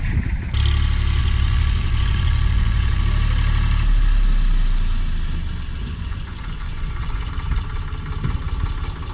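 Tractor diesel engine running, heavy and steady at first, then dropping back to a lower, rougher run about four and a half seconds in.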